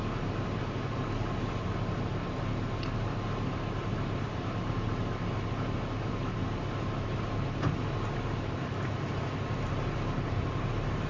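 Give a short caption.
Vehicle engine idling with a steady low hum.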